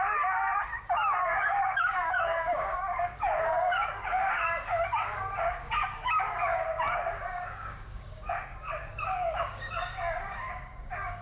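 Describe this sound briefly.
Several young Plott hound–black and tan coonhound cross pups baying and howling together, their high-pitched bawls and yips overlapping.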